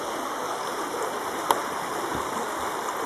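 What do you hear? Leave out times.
Shallow river flowing over stones, a steady rush of water.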